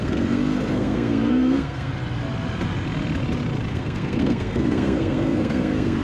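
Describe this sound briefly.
Husqvarna TE125 enduro motorcycle engine, heard from on the bike, revving up and falling back again and again as it is ridden.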